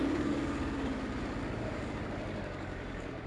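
Escorts 335 tractor's three-cylinder diesel engine settling from a rev back toward idle, its sound dying away steadily.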